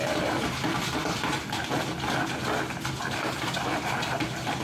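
Utensils stirring and scraping in plastic containers of watery slime mixture, making a steady run of irregular light clicks and scrapes.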